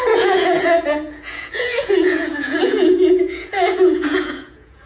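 Girls laughing hard in several bouts of high-pitched laughter, dying away about four and a half seconds in.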